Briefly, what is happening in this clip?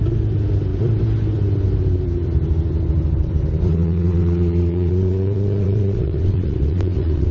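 Honda CB1000R's inline-four engine pulling up through the gears.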